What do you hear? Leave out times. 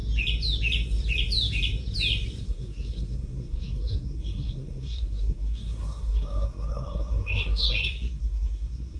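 Bulbul nestlings begging.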